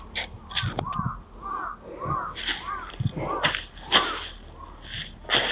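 Crows cawing over and over, short arched calls about two a second, with footsteps crunching through dry leaf litter.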